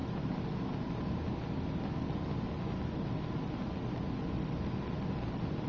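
Steady air-conditioning noise in a small room: an even hiss over a low rumble, with nothing else standing out.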